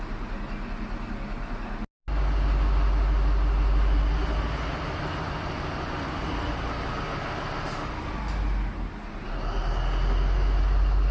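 An engine running steadily, a heavy low rumble in a railway tunnel. The sound drops out for a moment about two seconds in, then comes back louder.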